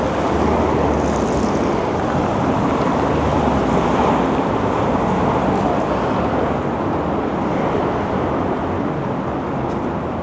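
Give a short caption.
City street traffic: cars driving along a multi-lane road.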